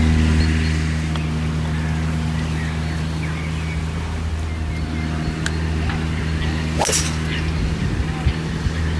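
Two sharp cracks of golf irons striking balls on a practice range, the first and loudest about six and a half seconds in, the second about two and a half seconds later, over a steady low hum.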